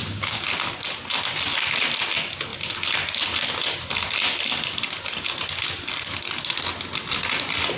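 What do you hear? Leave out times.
Noodle water at a rolling boil in an aluminium saucepan, a dense, irregular crackle of bubbles popping and spitting.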